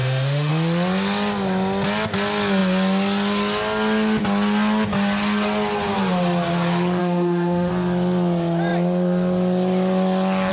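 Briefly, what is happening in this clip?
Demolition derby car's engine run loud at high revs for long stretches, its pitch dipping and climbing back now and then as the car pushes against others, while its wheels spin in the dirt.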